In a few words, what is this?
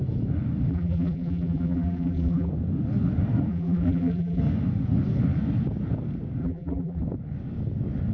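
motorcycle engines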